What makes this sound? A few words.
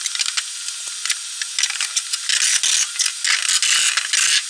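shop machinery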